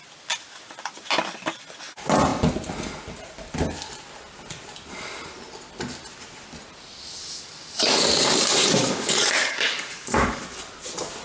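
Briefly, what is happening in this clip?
Sellotape being handled and pulled off its roll while it is stuck onto an inflated rubber balloon: scattered crackles and clicks.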